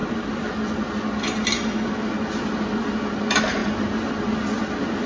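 Steady machine hum, like a running ventilation fan, with a few light clicks and one sharper click about three seconds in.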